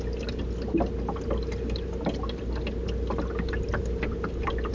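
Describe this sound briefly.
Lake water lapping and splashing against the side of a small moving boat.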